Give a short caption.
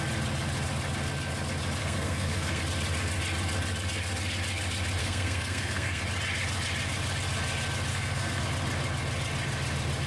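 Diesel freight locomotive running as it passes, a steady low engine drone.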